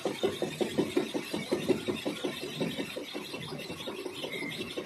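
Lathe running and turning a steel bevel pinion blank, the cutting tool peeling off long ribbon chips. The machine gives a steady, even pulsing of about six beats a second.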